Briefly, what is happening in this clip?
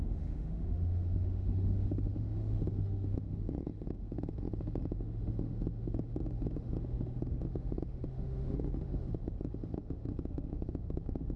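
A 2006 Toyota Tundra pickup heard from inside the cab as it pulls onto a highway and drives on.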